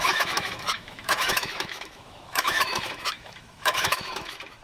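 Baja 97cc mini bike engine being pull-started with the recoil cord, choke on: four hard pulls about one every 1.3 seconds, the engine cranking over without catching. The owner traces the failure to start to a corroded fuel line.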